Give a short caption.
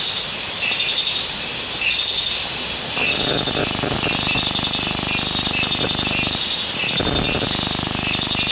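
Forest insects keep up a steady, rhythmically pulsing high-pitched trill.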